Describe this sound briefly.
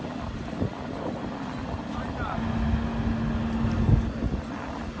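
Boat travel lift's engine running with a steady hum as its winches raise the lifting straps under a yacht's hull.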